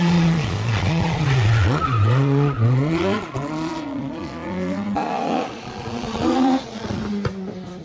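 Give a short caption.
Rally cars at full throttle, engines revving hard and falling back again and again with gear changes and lifts, in three separate passes.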